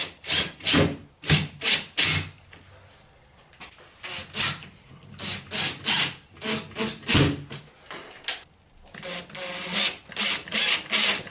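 Cordless driver sinking short drywall screws through a metal angle bead into plasterboard, in many short rasping bursts. It pauses briefly twice as the screw is moved to the next hole.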